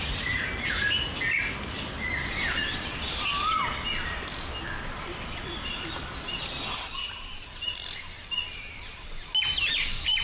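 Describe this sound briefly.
Forest birds calling and chirping.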